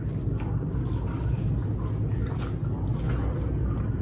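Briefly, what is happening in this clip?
Wet, sticky squelches and clicks of fingers mixing curry-soaked rice on a steel plate, with chewing through a full mouth, over a steady low hum.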